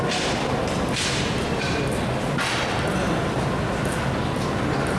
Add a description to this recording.
borers digging the entrance to a private parking in a public pedestrian zone - at the cost of citizens; erased trees and most of pavement